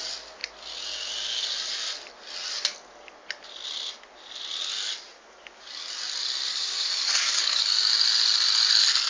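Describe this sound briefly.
Mini 4WD RC car driven in stop-start bursts.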